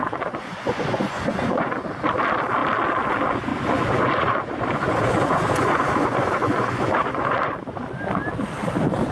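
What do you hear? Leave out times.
Wind buffeting the camera microphone in gusts, rising and falling in loudness, over the wash of surf breaking on the shore.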